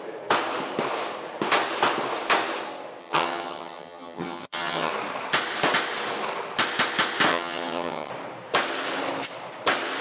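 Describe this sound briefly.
Handgun shots, a semi-automatic pistol and a small snub-nosed revolver, fired over and over in single shots and quick strings, each with a short echoing tail.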